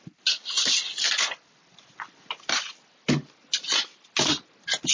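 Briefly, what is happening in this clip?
Paper sticky notes being slid, shuffled and set down on a tabletop by hand: a string of short, irregular paper swishes and scrapes with a few light taps.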